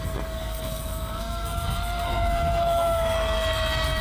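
Electric motor and propeller whine of a Wing Wing Z-84 foam flying wing flying past overhead: a steady tone that rises slightly in pitch and grows louder in the middle, then eases off and sinks a little. A low wind rumble on the microphone lies underneath, with a single small click near the start.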